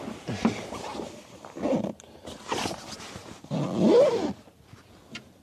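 Fabric and cushion rustling as a person shifts across a camper van's pop-top roof bed, in four or five irregular brushing swishes that die away near the end.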